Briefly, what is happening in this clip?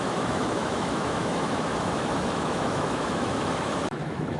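Floodwater rushing through a washed-out road breach and over rocks, a steady loud rushing of churning water.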